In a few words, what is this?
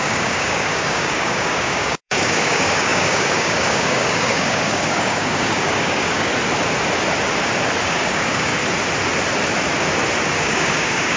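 waterfall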